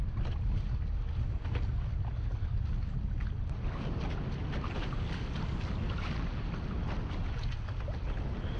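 Strong wind buffeting the microphone in a heavy, steady low rumble, with water splashing and slapping against a kayak's hull as it moves through choppy water.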